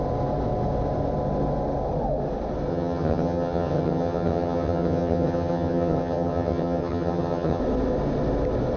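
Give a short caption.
Laser cutter cutting a sheet of wood: a loud, steady machine hum throughout.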